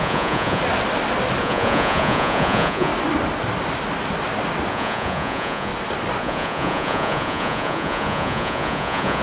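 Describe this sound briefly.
Several swimmers splashing as they swim lengths of a pool: a steady wash of water noise.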